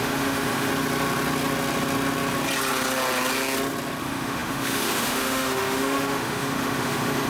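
Grass chopper's blades shredding leafy branches fed into the hopper, driven by a small pull-start petrol engine running steadily. Two bursts of chopping noise come about three and five seconds in, over the steady engine note.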